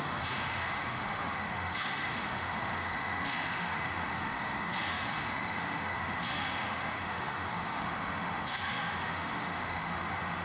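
TSJ-7200L stainless-steel mixing tank running empty: a steady machine hum with a high whine, and a light metallic click about every one and a half seconds that stops about eight and a half seconds in.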